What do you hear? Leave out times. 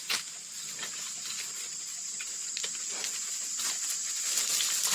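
A pig chewing and crunching small fallen fruits, with scattered crisp clicks and rustles in dry grass, over a steady high insect drone.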